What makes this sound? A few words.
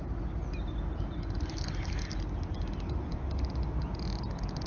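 fishing reel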